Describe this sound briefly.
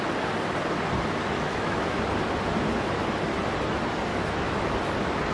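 A steady, even hiss of background noise.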